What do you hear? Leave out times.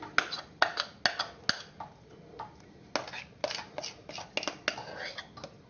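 A metal spoon scraping and tapping against a glass mixing bowl as thick cake batter is scraped out into a cake tin. The sound comes in quick runs of clicks and scrapes.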